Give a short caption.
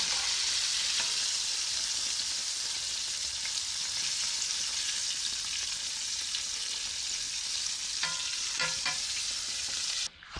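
Breaded chicken fillets deep-frying in hot oil in an aluminium pot, a steady sizzle.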